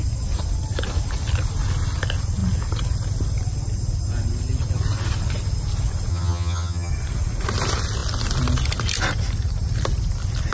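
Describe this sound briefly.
Forest ambience: a steady insect drone.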